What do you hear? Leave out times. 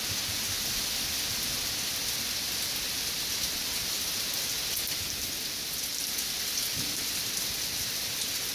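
Rain falling steadily, a constant even hiss with scattered sharper ticks of drops striking nearby.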